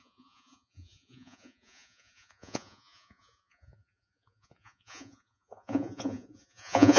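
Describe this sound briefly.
Kitchen handling noises: scattered small clicks and knocks.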